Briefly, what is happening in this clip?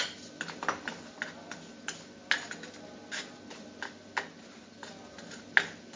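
Wooden spatula pushing hard lumps of jaggery around a non-stick frying pan in a little ghee: irregular taps, clicks and scrapes of spatula and lumps against the pan.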